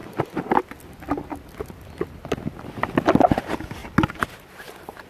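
An oracle card deck being taken out and handled, probably shuffled: a run of quick, irregular taps and rustles, loudest about three seconds in.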